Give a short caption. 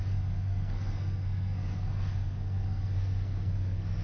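Cruiser's engine running steadily while the boat is underway at sea, a constant low drone under the rush of wind and water.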